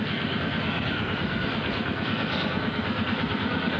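A small motor running steadily with a fast, even pulse.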